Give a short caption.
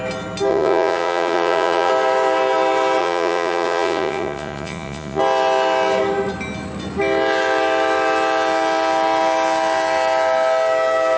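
A grade-crossing bell rings in quick regular strokes while the diesel engines of two four-axle EMD locomotives approach.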